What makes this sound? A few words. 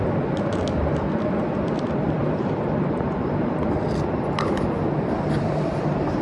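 room noise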